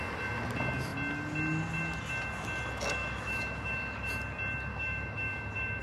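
Railroad grade-crossing warning bell ringing steadily as the crossing signals activate, over a continuous low rumble.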